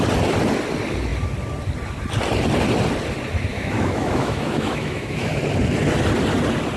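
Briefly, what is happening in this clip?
Wind buffeting the microphone.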